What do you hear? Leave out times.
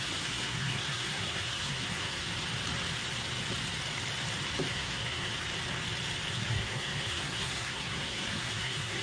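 Marinated beef and enoki mushrooms sizzling steadily in a nonstick frying pan as the sauce bubbles.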